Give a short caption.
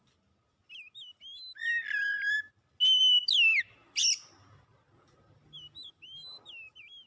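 Oriental magpie-robin singing.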